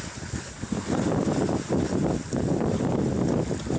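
Wind on the sails and rigging of a Grand Soleil 34 sailing yacht under way, buffeting the microphone in uneven gusts that grow louder about half a second in.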